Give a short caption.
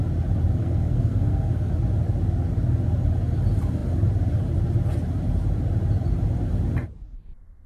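Steady low mechanical hum of room machinery, such as a refrigerator or ventilation.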